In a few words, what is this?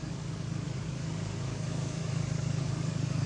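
traffic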